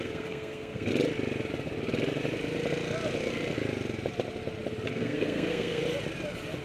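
Trials motorcycle engine running at low revs, with a short rise in revs about a second in.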